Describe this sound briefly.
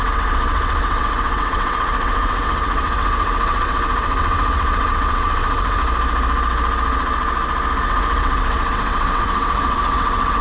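Go-kart engines idling at a standstill: a steady, unchanging hum with a constant high whine over a low rumble.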